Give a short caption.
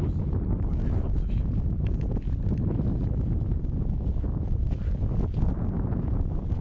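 Wind buffeting the camera microphone: a loud, steady low rumble.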